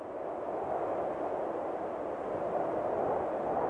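A rushing noise with no tones in it, swelling steadily louder.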